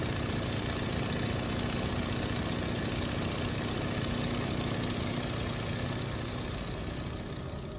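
Steady airplane engine drone with a rushing hiss and a low hum. The hiss drops away near the end, and a few sharp clicks follow.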